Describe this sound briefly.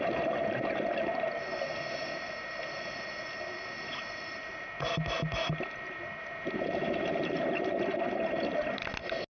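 Underwater scuba breathing.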